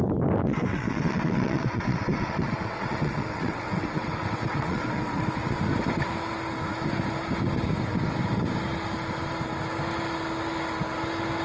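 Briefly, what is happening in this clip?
John Deere tractor's diesel engine running steadily under load as it pulls a soil-working implement across the field.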